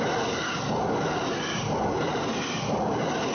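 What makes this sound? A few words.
level crossing bell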